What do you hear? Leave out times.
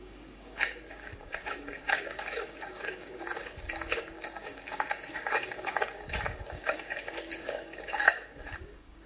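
Domestic cat crunching dry kibble.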